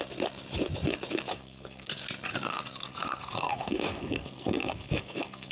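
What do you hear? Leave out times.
Close-miked biting and chewing of baked clay pipes, with many sharp, dense crunches as the clay cracks between the teeth.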